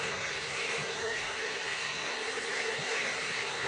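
Hot-air brush (round blow-dryer brush) running steadily as it is drawn through hair: a constant rush of blown air over a steady motor hum.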